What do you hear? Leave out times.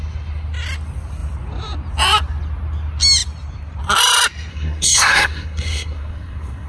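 Parrots giving loud, harsh squawks.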